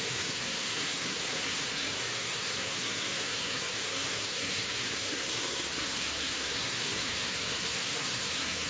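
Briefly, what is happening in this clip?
Steady industrial machinery noise.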